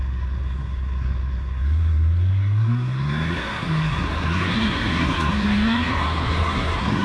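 BMW-engined Nissan Patrol GR Y60 running at low revs, then revved hard about one and a half seconds in, the engine note rising and falling again and again as the 4x4 claws up a steep rutted slope under heavy load.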